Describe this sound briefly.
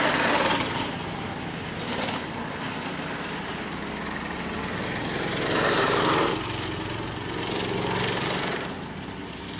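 Go-kart engine buzzing at high revs as a kart laps the track.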